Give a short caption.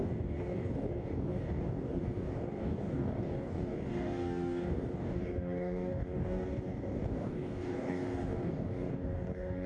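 Suzuki RM-Z250 dirt bike's single-cylinder four-stroke engine running hard at high revs through a wheelie.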